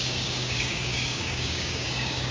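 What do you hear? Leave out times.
A roosting colony of flying foxes screeching continuously in the treetops, over a steady low hum.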